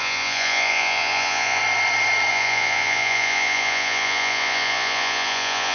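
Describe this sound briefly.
Hair dryer blowing a Dutch pour, running steadily with a high whine.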